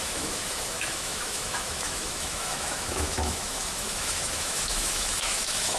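Flour-coated sweet corn kernels deep-frying in hot oil: a steady sizzling hiss with occasional pops and crackles.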